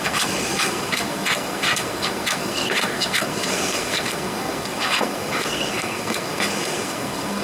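Cotton bud working wash off a plastic model tank hull: faint, irregular light clicks and taps, about two or three a second, with a couple of brief faint squeaks.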